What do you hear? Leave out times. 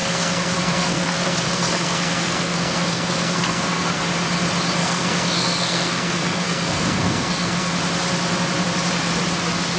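Fire engine's engine running steadily with a constant low drone, under an even hiss.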